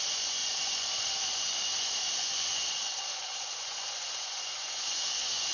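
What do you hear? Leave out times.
Large vertical band saw ripping through timber: a loud, steady, high-pitched rasping whine.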